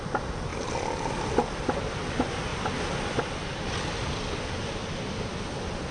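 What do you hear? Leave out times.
Northern elephant seal calling.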